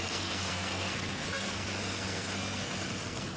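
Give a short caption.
Diesel engines of heavily loaded tandem-axle cargo trucks straining up a steep bend, a steady low drone.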